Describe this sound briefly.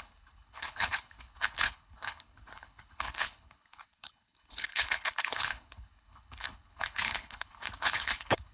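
Plastic 3x3 Rubik's cube being turned fast by hand: bursts of rapid clicking and clacking as the layers snap round, broken by short pauses.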